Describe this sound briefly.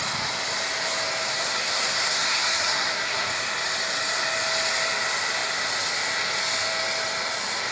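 Steady whine and rush of an aircraft turbine running continuously, with a few held tones and no change in pitch.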